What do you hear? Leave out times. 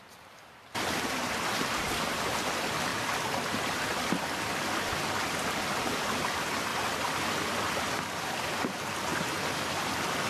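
Running water, a steady even rush.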